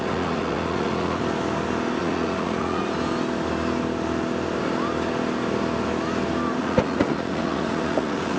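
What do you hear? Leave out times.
Small petrol engine of a hydraulic rescue tool's power unit running steadily at constant speed while the tool works a car door.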